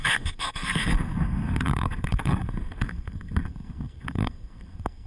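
Rustling, then a series of sharp knocks and clicks, as of gear being handled around a kayak.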